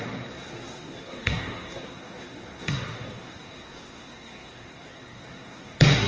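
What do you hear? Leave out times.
A volleyball rally in a large gym.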